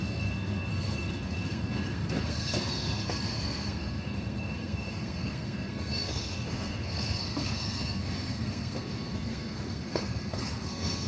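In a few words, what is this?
freight train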